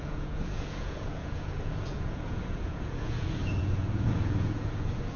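Escalator running: a steady low hum and rumble from its drive and moving steps, with a couple of faint clicks.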